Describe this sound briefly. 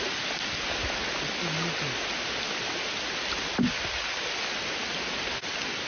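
Steady hiss of rain falling on a lake's surface, with scattered small clicks, drips and knocks as a wet gill net is pulled into a small wooden boat.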